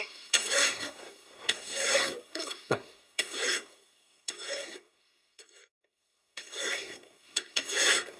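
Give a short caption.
A big flat file rasping stroke after stroke across a steel crankshaft journal, hand-filing away the ridge worn in where the bearing ran.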